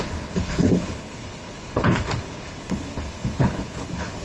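Kittens moving around: a few faint, scattered soft thumps and scuffs, the clearest about two seconds in, over near silence.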